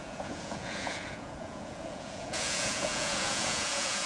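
Narrow-gauge Beyer Peacock 2-4-0 tank steam locomotive 'Maitland' drawing slowly alongside the platform with a jumble of wheel and motion noise. About halfway through, a loud steady hiss of escaping steam starts suddenly and carries on.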